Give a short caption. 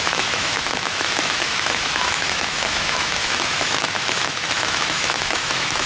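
Heavy rain falling.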